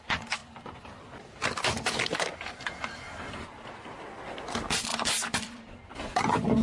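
A car tyre rolling slowly over small objects on asphalt and crushing them: laundry detergent pods burst under it, then small foil-lidded tins of meat paste crumple and split. The crushing comes in several short bursts of crackling and popping.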